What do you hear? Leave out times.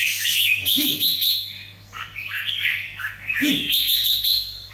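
Caged sooty-headed bulbul (merbah jambul) calling over and over in bursts of rapid chattering notes.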